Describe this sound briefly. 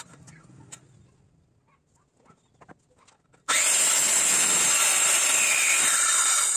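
A handheld trimmer router spins down.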